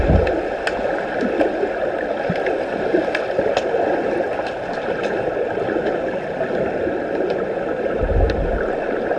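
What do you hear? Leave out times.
Underwater pool ambience during underwater hockey.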